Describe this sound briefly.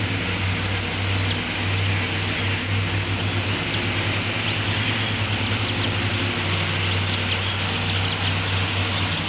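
Steady outdoor hiss with a low, constant hum, as picked up by a nest-cam microphone, and faint bird chirps in it.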